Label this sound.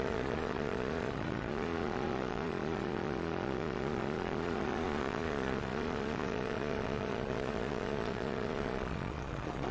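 dirt bike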